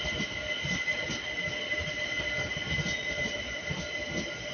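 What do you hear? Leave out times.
London Overground Class 378 electric multiple unit running past over the station's pointwork, with a steady high-pitched whine over a low rumble broken by irregular knocks as its wheels run over the rail joints.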